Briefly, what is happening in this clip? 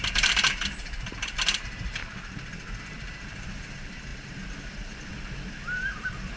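Roller coaster train being hauled up its chain lift hill: the lift mechanism runs with a steady low rumble.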